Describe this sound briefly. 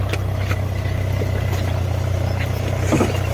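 A steady low hum.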